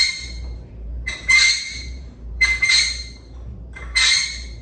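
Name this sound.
breathing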